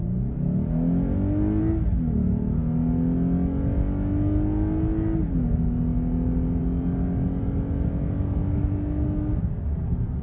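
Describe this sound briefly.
Lexus IS350's 3.5-litre V6 at full throttle from a standstill, heard from inside the cabin.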